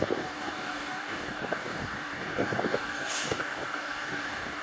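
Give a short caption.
Diesel railcar's engine running with a steady idling hum.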